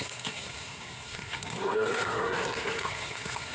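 A cow mooing once, about one and a half seconds in: a single drawn-out call of about a second that rises and then falls in pitch. Faint scattered clicks and rustling run beneath it.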